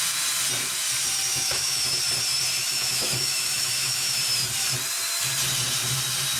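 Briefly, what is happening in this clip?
Power drill running a long bit down through a sink cabinet base and subfloor, a steady motor whine.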